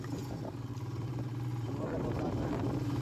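Royal Enfield Himalayan's single-cylinder engine running as the motorcycle rides along a rough road, its note rising slightly and getting louder about halfway through as it picks up speed.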